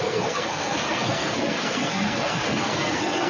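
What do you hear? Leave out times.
Steady rushing noise of a river.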